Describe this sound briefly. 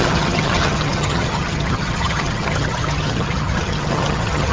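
Waves washing over a rock shelf at the sea's edge, with wind buffeting the microphone, rising and falling in gusts over a low steady hum.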